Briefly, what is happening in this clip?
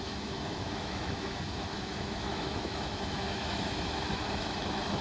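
Helicopter in a steady hover: an even turbine and rotor drone that keeps the same pitch and loudness.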